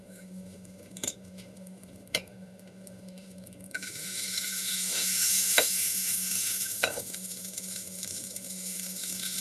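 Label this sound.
frying food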